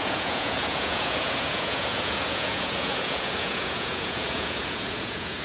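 Steady rush of falling water from Rifle Falls, a broad even hiss with no breaks that eases slightly toward the end.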